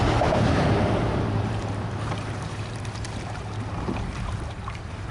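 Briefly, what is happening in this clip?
Water splashing and sloshing around a Greenland kayak's hull and paddle as the paddler capsizes and rolls back up, with wind on the microphone.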